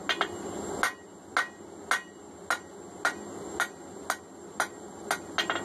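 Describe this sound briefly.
Hand hammer striking a hot steel bar on an anvil.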